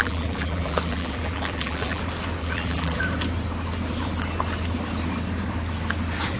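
Hands squelching and pulling through thick wet pond mud as an eel is dug out, with scattered short wet clicks, over a steady low hum in the background.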